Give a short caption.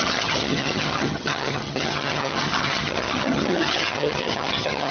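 A cardboard-boxed painting dragged across a polished concrete floor: a continuous rough scraping and scuffing with uneven surges and a couple of brief dips.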